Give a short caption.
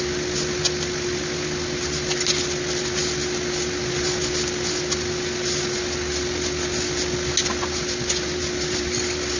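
A steady machine hum, like a fan running.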